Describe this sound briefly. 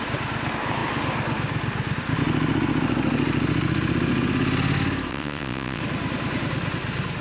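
Scrambler motorcycle engine pulling through the gears in city riding.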